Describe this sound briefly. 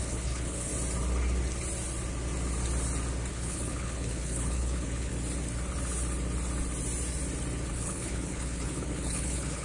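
Speedboat engine idling steadily at the jetty, a constant low running note.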